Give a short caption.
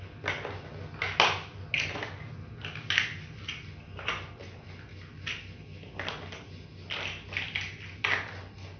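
Chunky plastic building bricks clicking and clattering as they are picked from a loose pile and pressed onto a model: irregular taps, some in quick runs.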